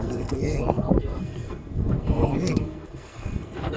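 Wind rumbling on the microphone aboard a small fishing boat at sea, with people's voices talking over it as a fish is hauled up on the line.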